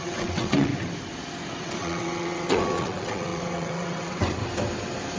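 Hydraulic metal chip briquetting press working, its hydraulic drive humming with steady tones that shift in pitch as the ram cycles, and four sharp clanks as it presses chips and handles the briquettes.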